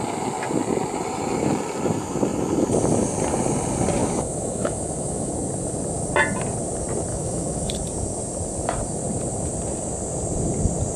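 Canister gas stove burning steadily under an aluminium Trangia mess tin of simmering pasta, with a steady high hiss over it. Sharp metal clink of the aluminium lid about six and a half seconds in, then a few light taps.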